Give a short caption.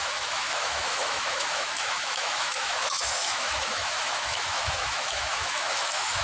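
Steady hiss of rain.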